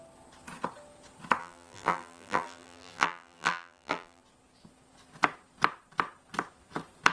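A kitchen knife chopping carrots on a wooden cutting board: sharp single knocks at an uneven pace, a short pause about halfway, then a quicker run of strokes.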